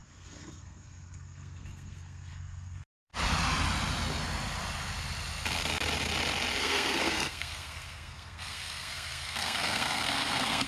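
Saker mini battery-powered electric chainsaw cutting through tree branches in bursts: a steady cut of about four seconds starting about three seconds in, then a shorter cut of about a second near the end.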